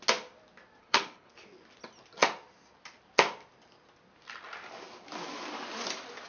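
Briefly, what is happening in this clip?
Cardboard box being opened by hand.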